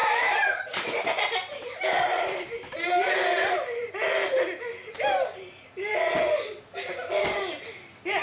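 Children laughing hard in repeated loud bursts, with a single slap about half a second in.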